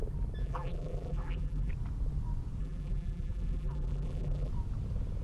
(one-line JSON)
{"title": "Malton, UK - frogs and toads ...", "date": "2022-03-12 21:52:00", "description": "common frogs and common toads ... xlr sass to zoom h5 ... time edited unattended extended recording ...", "latitude": "54.12", "longitude": "-0.54", "altitude": "77", "timezone": "Europe/London"}